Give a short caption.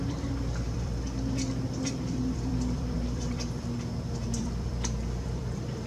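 Raccoons pawing and licking at a hanging feeder make scattered small clicks and ticks. Under them runs a steady low hum whose pitch slowly drifts down, with a steady high whine above.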